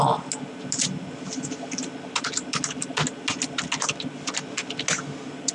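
Typing on a laptop keyboard: an irregular run of quick key clicks, thickest in the middle and latter part, after a brief murmur from the man at the start.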